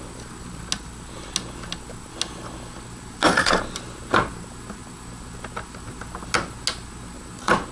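Handling sounds while wiring a small plastic trail-camera case: scattered sharp clicks and taps of fingers, wire and a small screwdriver against the plastic case and terminal block. The loudest is a quick cluster about three and a half seconds in, followed by a few single clicks.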